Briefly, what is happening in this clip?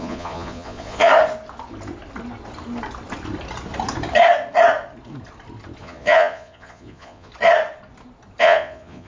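English bulldogs barking.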